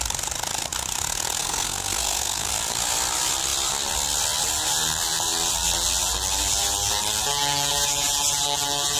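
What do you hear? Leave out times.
Large Tesla coil discharging: a loud, harsh, continuous electric buzzing crackle as purple arcs shoot from its toroid.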